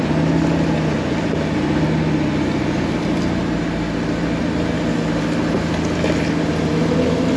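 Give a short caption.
Jeep Wrangler engine running as the vehicle drives.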